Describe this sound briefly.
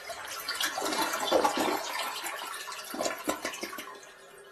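Water splashing and dripping in a toilet bowl as gloved hands wipe the bowl and handle a thin inspection-camera cable, in irregular clicks and splashes.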